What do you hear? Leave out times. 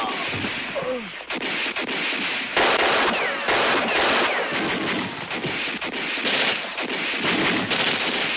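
Rapid battle gunfire.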